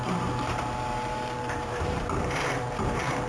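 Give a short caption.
Robot vacuum cleaner running on a hard wood floor: a steady motor and brush whir.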